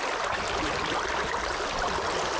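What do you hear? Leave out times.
River water running steadily over a shallow rocky riffle.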